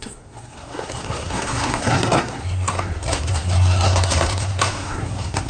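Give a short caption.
Christmas wrapping paper crinkling and rustling as a beagle noses through a torn-open present: a running series of short, sharp crackles.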